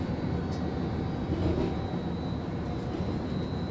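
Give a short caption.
Inside a First Hill Streetcar tram running along its track: a steady rumble of wheels and drive, with a thin constant high whine.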